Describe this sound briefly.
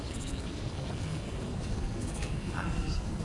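Open grassland ambience: a steady low rumble with faint, scattered bird chirps and a few thin whistling calls.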